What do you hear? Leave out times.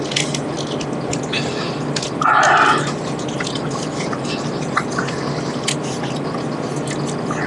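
Black tape being pulled off its reel and wound around a cable assembly: small scattered crackles and clicks from the unrolling tape and handling.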